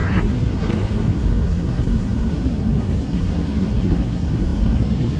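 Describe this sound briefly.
Steady wind buffeting the microphone over the rush of a flowing river, with two brief bird calls.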